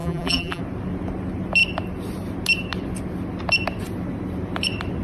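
Key presses on a handheld ultrasonic flowmeter's keypad: five presses about a second apart, each a small click with a short high beep from the meter, as a value is keyed in.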